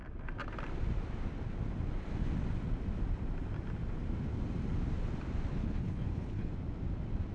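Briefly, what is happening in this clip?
Wind rushing over a selfie-stick action camera's microphone during a tandem paraglider flight.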